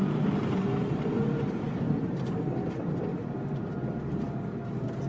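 Military truck driving on a dirt road, heard from inside the cab: a steady engine and road drone with a few light rattles.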